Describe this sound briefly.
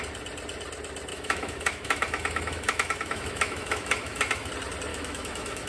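1975 SABB marine diesel running away out of control on its first test run: it runs at a steady speed that cannot be shut down. Bursts of sharp metallic clattering sound over it through the first two-thirds.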